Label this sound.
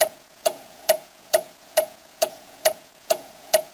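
clock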